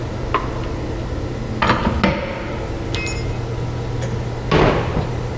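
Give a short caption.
Metal knocks and clinks of tools and machine parts being handled during a format changeover on a SATE S700 rigid box machine, over a steady low hum.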